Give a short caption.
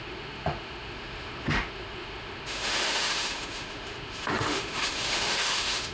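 Opened foil trading-card pack wrappers and cards being handled on a table.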